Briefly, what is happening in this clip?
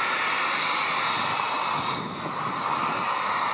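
Cessna 500 Citation's twin Pratt & Whitney JT15D turbofans at low taxi power, a steady rushing hiss with a high thin whine.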